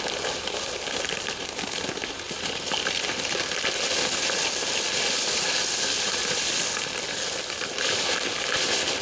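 Dry material poured from a bag around the base of a post: a steady hissing rustle, with the bag crinkling and scattered small ticks that thicken near the end.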